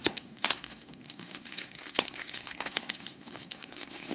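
Clear plastic wrapper of a cereal-box toy crinkling in many irregular sharp crackles as hands work it open.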